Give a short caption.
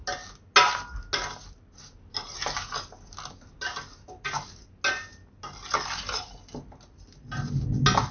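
Metal spoon stirring chopped raw mango salad in a stainless steel bowl.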